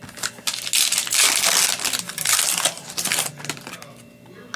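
Foil wrapper of a Panini Select basketball card pack crinkling and tearing as it is ripped open by hand, in several spells of rustling over about three seconds, starting just under a second in.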